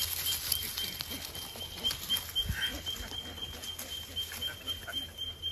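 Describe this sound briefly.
Bush ambience.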